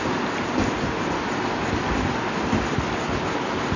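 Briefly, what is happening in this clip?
A handheld duster rubbing across a whiteboard, wiping it clean, with a few soft low thumps.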